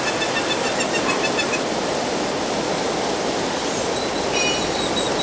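Steady rushing outdoor ambient noise, with faint high-pitched chirps coming in near the end.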